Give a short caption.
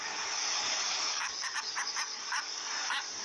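Common shelduck calling.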